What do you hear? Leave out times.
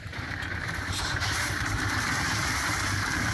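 Concrete mixer running: its engine drones steadily while gravel and cement churn in the turning drum.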